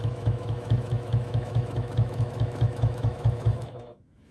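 Juki sewing machine stitching free motion quilting at an even pace, several needle strokes a second over a steady motor hum. It stops about four seconds in.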